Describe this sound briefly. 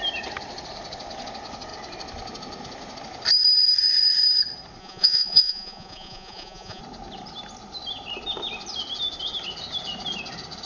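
Live-steam garden railway locomotive (gauge IIm) hissing steadily, with songbirds chirping throughout.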